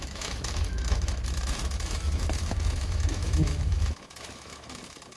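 Shopping cart wheels rolling over a hard store floor, a steady low rumble that stops about four seconds in, with a single sharp click partway through.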